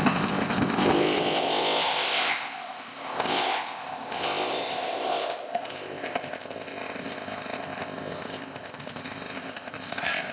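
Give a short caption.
Motorcycle engines revving up and easing off in repeated rising and falling swells as riders circle the vertical wooden wall of a well-of-death drum.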